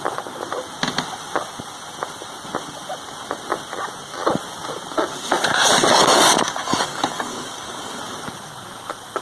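Pet rat moving and sniffing about a hand in a wire cage: scattered light ticks and scratches, with a louder rustling scrape lasting about a second, some five and a half seconds in.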